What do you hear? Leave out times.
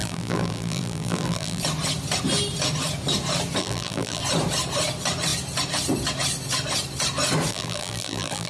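Meat cleaver being sharpened on a large wet sharpening stone: steel blade scraping across the stone in quick, even back-and-forth strokes.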